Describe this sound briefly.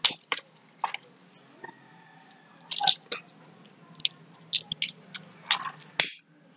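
Scattered sharp clicks and knocks, with a few short noisy bursts, over a steady low hum.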